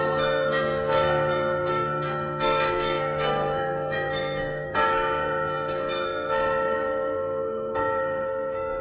Tournai, Belgique - Tournai carillon
Pascaline Flamme playing at the Tournai carillon, in the belfry. It's a beautiful instrument.
Tournai, Belgium